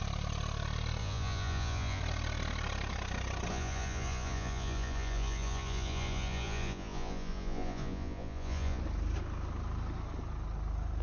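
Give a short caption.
Swaraj 744 FE tractor's three-cylinder diesel engine working under load as it pulls a heavily loaded soil trolley.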